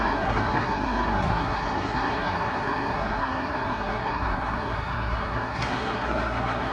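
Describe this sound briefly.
Road traffic noise with heavy vehicle engines running, swelling and easing as vehicles pass, with no siren sounding.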